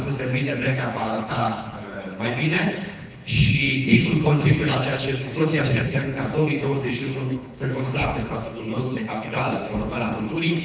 Anotherv recording at the opening event of the TIFF film festival inside the main hall of the centre cultural. The voice of the city mayor Emil Boc.
international city scapes - field recordings and social ambiences